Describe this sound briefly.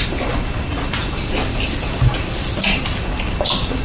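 People chewing and eating with their hands: quiet, irregular wet smacks and small clicks, a few of them louder.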